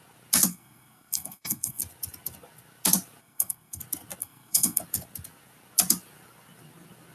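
Typing on a computer keyboard: irregular keystroke clicks in short runs, stopping about five and a half seconds in.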